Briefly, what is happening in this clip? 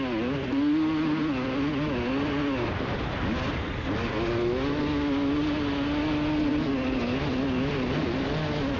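A 2006 Honda CR250R's two-stroke single-cylinder engine runs hard on the move. The revs rise and fall over and over as the throttle is worked, with a few short stretches held steady.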